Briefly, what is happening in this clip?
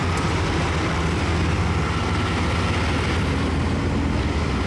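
Diesel engine of heavy earthmoving machinery running steadily, with a deep, constant engine note.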